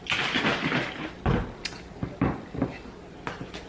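Glass bottles being handled and set down on a kitchen counter: a short rustle, then a few sharp knocks and clicks.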